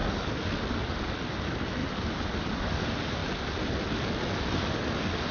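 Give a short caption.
Skywalker X-8 flying wing in steady cruise, heard from its onboard camera: a constant loud rush of airflow over the microphone mixed with the pusher propeller's drone, with no change in throttle.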